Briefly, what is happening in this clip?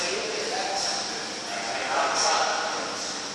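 Indistinct voices talking in a large, echoing gym hall.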